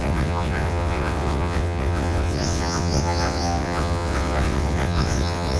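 Pigeons and doves pecking seed grains off a concrete floor: many quick, sharp beak taps over a low steady rumble. A bird gives a quick run of high chirps about two and a half seconds in and again near the end.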